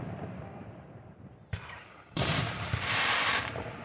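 Aerial fireworks bursting: the fading rumble of a burst, a small sharp pop a little under two seconds in, then a loud bang about two and a half seconds in, followed by a swelling hiss about a second long.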